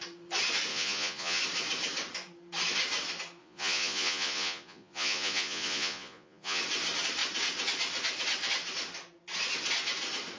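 Electric starter cranking the Malaguti Centro's Minarelli two-stroke engine in about seven bursts of one to three seconds with short pauses, the engine not catching. The carburettor is still empty of fuel.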